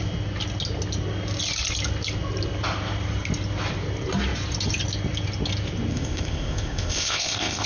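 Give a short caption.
Water heating in a stainless steel pot.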